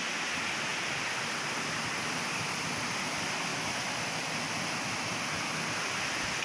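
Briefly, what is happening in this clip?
Steady rushing of water from a small waterfall cascading over rock slabs into a pool.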